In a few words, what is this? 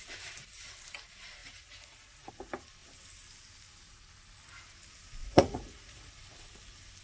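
frying pancake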